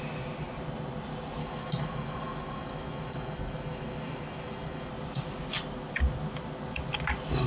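Computer mouse and keyboard clicks: a few scattered clicks at first, then several in quick succession near the end, over a faint steady electrical hum.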